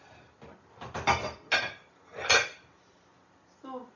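Dishes and cutlery clattering and knocking together as they are handled, in a few short clatters, the loudest about two and a half seconds in.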